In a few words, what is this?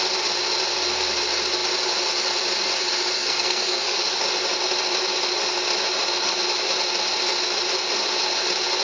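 coffee grinder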